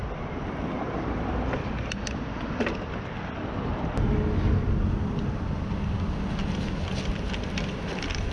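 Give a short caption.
Mountain bike rolling along a dirt trail: steady tyre noise and low rumble, with many small clicks and rattles from the bike going over rough ground.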